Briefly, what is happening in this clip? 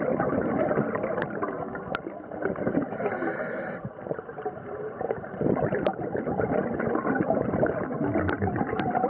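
Scuba diver's breathing heard underwater: a continuous rough bubbling and gurgling of exhaled air.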